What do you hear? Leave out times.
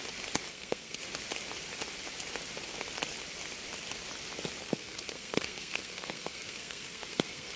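Steady rain.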